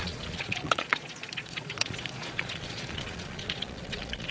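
Hot frying oil crackling and spitting in a wok just after a batch of pork ribs has been fried, with many small irregular pops.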